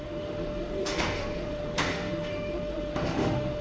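Blacksmith's forge running, a steady hum and rush of air, with a few sharp metallic clanks of tools being handled at the hearth. The workshop noise rises in level over the first second.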